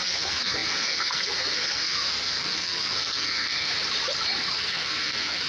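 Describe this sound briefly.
Shallow river water running steadily over a stony bed, with occasional splashes in the shallows.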